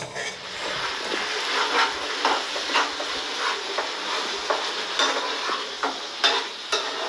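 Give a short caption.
A metal slotted spoon clinks against a nonstick wok a few times.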